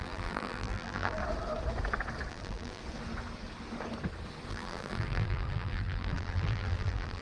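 Wind buffeting the microphone of a moving mountain bike, over a steady rumble of tyres on a dirt trail. There is a brief pitched squeal about one and a half seconds in, and the wind surges loudest a little past the middle.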